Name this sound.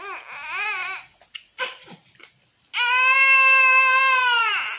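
baby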